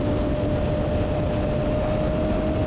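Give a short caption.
Sport motorcycle engine cruising at a steady speed, a continuous drone whose pitch drifts slightly and dips now and then. Rushing wind and road noise run heavily underneath.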